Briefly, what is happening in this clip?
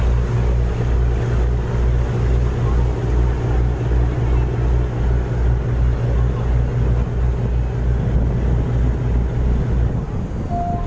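Chao Phraya Express Boat's diesel engine running under way: a loud, steady drone with a rapid low throb, over the rush of the water in its wake.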